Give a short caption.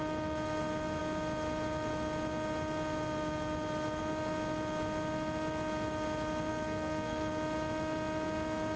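RC model aircraft's motor and propeller, heard through the onboard camera: a steady humming tone with a row of overtones, holding nearly one pitch, over a rush of wind noise.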